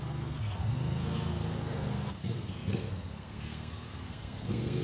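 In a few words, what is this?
car engine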